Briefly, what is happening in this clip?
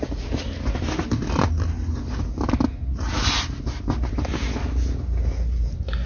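Handling noises: a hand rubbing and patting a leather car seat while the phone is moved around, giving irregular rustles and scrapes over a steady low rumble.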